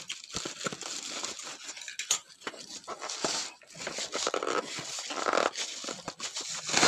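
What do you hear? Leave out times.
Plastic bubble-wrap mailer being handled, cut with scissors and pulled open: irregular crinkling, crackling and tearing of plastic, with sharp clicks and short pauses between bursts.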